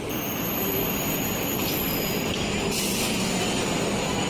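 Steady city traffic noise, with faint high-pitched whines over it.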